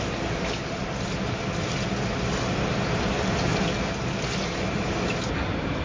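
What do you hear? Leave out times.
Steady rushing kitchen noise like water running from a tap into a sink, with scattered light clinks and knocks.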